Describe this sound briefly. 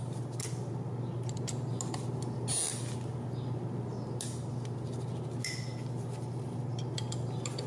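Hex driver turning small flat-head screws into a carbon-fibre drone frame: scattered sharp clicks and a few short runs of rapid clicking as the screws seat. This is what a screw driven in correctly with a sharp driver should sound like.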